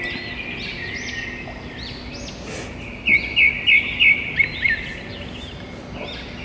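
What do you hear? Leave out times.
Small birds chirping and twittering throughout.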